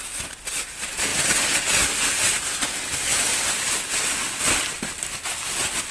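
Thin plastic bag rustling and crinkling as gloved hands pull it open and work through it, with a few sharp clicks along the way.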